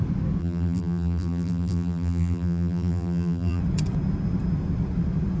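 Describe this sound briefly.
Steady low cabin noise of a jet airliner in flight, with faint voices in the background.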